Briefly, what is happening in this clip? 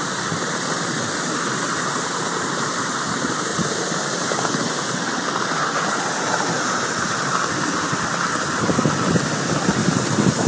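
5-inch gauge C2 Atlantic live-steam locomotive running, with a steady hiss of escaping steam.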